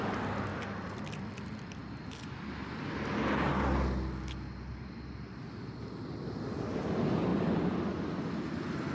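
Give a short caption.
Road traffic passing one car after another, each a rising and falling whoosh of tyre and engine noise, over a low steady hum. Faint small clicks come through now and then.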